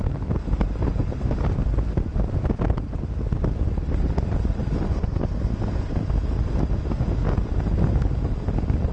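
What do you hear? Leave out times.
Steady wind rush buffeting the microphone of a BMW GS motorcycle riding at road speed, with the bike's running and road noise beneath it.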